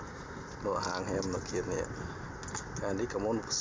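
Mostly people talking inside a moving car, with low road and engine noise from the cabin underneath.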